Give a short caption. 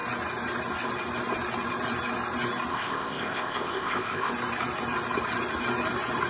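KitchenAid stand mixer running steadily at speed four, its dough hook kneading bread dough in a stainless steel bowl.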